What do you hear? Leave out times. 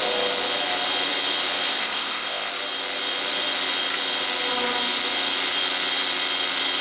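Compressed-air paint spray gun hissing steadily as it sprays paint, over a steady motor hum.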